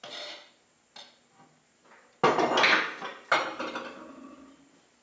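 Two loud metallic clanks about a second apart, each ringing away: an angle grinder and a forged steel piece being set down on a steel workbench.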